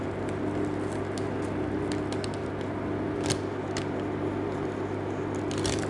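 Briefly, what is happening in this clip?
A steady electrical hum from a kitchen appliance, with a few light ticks and rustles as desiccated coconut is pinched from a bowl and sprinkled by hand around a pie's edge onto a paper cover.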